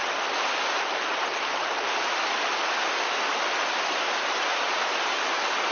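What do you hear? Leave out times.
Stream water rushing: a steady, even sound of running water.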